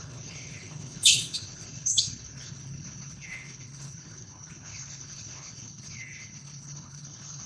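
Steady high-pitched drone of insects, with a few faint short chirps and two sharp, loud sounds about one and two seconds in.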